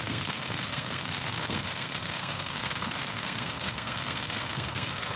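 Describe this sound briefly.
Black Cat 'Close Encounters' ground fountain firework burning: a continuous loud hiss of spraying sparks with dense crackling.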